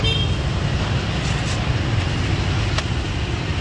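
A steady low rumble of background noise, with a short click about three seconds in.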